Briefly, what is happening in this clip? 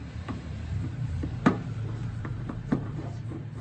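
Screwdriver turning out the mounting screw of a microwave's turntable synchronous motor: small scraping and handling noise with a few sharp metal clicks.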